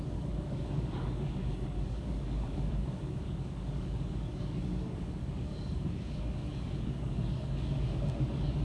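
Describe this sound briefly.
Freight train rolling past, a steady low rumble heard muffled from inside a car.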